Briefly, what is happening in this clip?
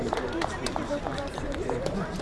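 Several people's voices talking and calling out at once on a sports field, with scattered sharp claps throughout.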